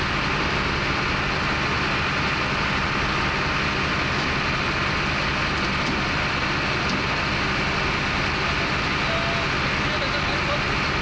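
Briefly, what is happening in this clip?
Idling diesel engines of heavy fire-service vehicles: a steady low hum under a constant hiss.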